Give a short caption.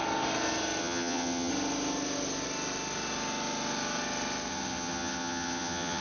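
Water-cooled diamond blade of a stone bridge saw cutting through a stone slab: a steady, loud grinding hiss over a constant hum.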